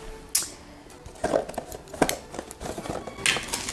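Small cardboard boxes being handled and cut open at a table: scattered sharp clicks and short scratchy rustles, busier near the end.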